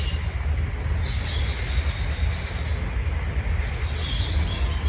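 Wild songbirds singing in woodland: a few quick high phrases that fall in pitch near the start, then scattered chirps, over a steady low rumble.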